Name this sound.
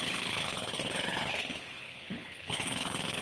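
demolition hammer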